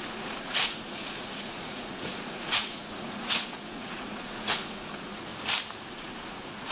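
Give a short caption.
A sling blade swung through tall grass.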